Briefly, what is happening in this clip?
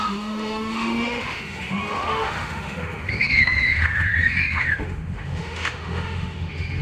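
A car driven hard round a slalom course.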